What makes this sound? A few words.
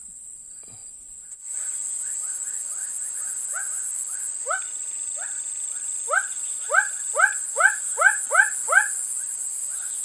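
frog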